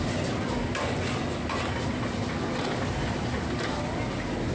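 Chicken deep-frying in large woks of oil with a steady sizzle, and metal tongs clinking sharply against the woks several times.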